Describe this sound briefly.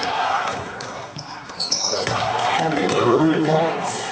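Live basketball game sound: a basketball bouncing on the court, with indistinct shouting and talking from players and spectators.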